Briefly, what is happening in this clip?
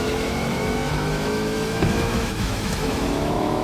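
Shelby Super Snake Mustang's supercharged V8 accelerating hard, its pitch rising again and again as it revs up through the gears, dropping back at each shift.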